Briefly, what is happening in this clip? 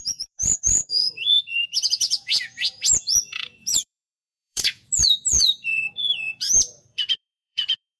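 Hill blue flycatcher (tledekan gunung) singing: phrase after phrase of high, quick whistled notes sliding up and down, with short pauses between them.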